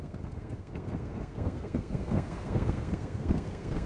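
Strong storm wind buffeting the microphone, a low rushing rumble that swells and eases in gusts, from the approaching cyclone's winds.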